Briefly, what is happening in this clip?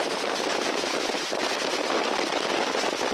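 Floodwater of the swollen Shimanto River rushing and churning in a steady, dense noise.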